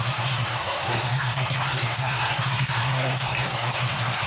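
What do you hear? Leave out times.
Chicken necks simmering in a soy sauce and water adobo braise in a metal pan: the liquid bubbles steadily at the boil with small pops and crackles. A steady low hum runs underneath.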